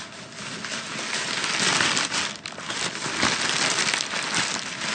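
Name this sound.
tissue paper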